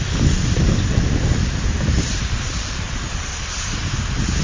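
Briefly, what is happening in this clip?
Wind buffeting the microphone as a steady low rumble.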